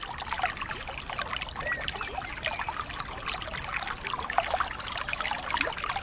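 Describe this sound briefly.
A thin stream of water from a miniature pump spout splashes steadily into a small shallow pond: an even trickle made of many small splashes.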